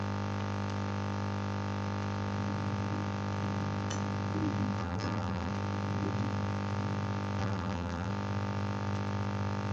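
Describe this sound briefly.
Low, steady electrical hum with many overtones.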